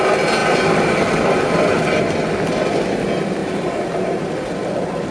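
Steady engine and rolling noise of vehicles on a freshly graveled road, easing off slightly toward the end.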